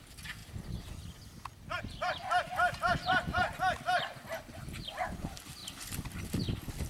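Horses galloping over arena dirt during a team-roping run. About one and a half seconds in comes a quick run of about eight short, high calls, some four a second, lasting about two seconds.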